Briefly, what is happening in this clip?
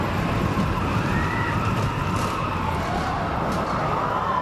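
Expedition Everest roller coaster train running fast on its track, a loud steady rumble, with riders' screams rising and falling over it.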